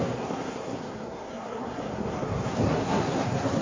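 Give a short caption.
Rough sea surging against the shore.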